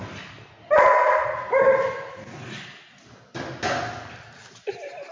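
A dog barking: two loud, pitched barks about a second apart, then two quieter ones near the end.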